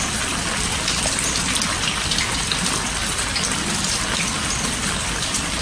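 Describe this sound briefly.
Steady rain falling on glazed earthenware crocks (jangdok) and their lids: an even hiss with many small, sharp drop ticks scattered through it.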